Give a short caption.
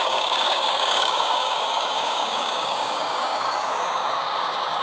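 Model Class 24 diesel locomotive's DCC sound decoder, a Loksound 5 loaded with a Class 25 sound file, playing a running Sulzer diesel engine through a small sugarcube speaker, mixed with the rattle of the model train running on its track.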